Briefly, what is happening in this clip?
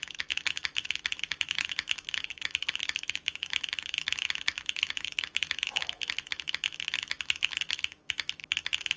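Continuous fast typing on a Sequence 65% custom mechanical keyboard with factory-lubed stock Wuque Aurora switches and PBT keycaps, O-ring mounted on an FR4 plate with polyfill inside.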